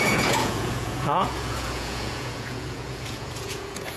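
Kubota L3602 tractor's diesel engine shutting down after the key is switched off, its running sound fading out over about two seconds.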